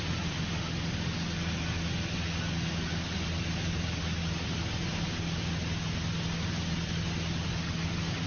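Piper single-engine light aircraft in level flight, heard from inside the cockpit: a steady engine and propeller drone with a constant hiss of airflow.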